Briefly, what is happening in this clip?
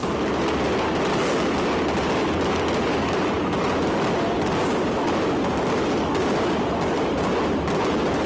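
Aerial fireworks display.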